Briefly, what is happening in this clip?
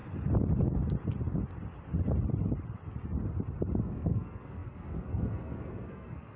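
Wind buffeting the microphone.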